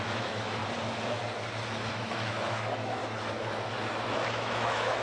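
Racing trucks' diesel engines running on the circuit: a steady, even drone with no clear rise or fall.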